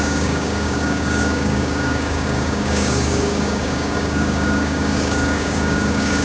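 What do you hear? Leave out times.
Carpet-cleaning extraction machine running steadily while chairs are cleaned: a low engine-like hum under a constant thin high whine and a rush of vacuum suction.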